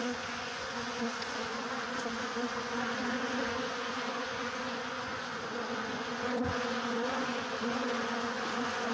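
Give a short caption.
Mass of honeybees buzzing steadily as they crowd an open-feeding bowl of sugar.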